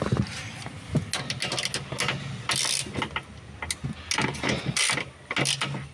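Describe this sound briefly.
Ratchet wrench clicking as a bolt is turned with a socket, in runs of quick strokes broken by short pauses.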